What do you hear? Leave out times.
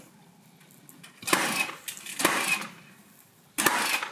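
Carpentry work on a timber wall.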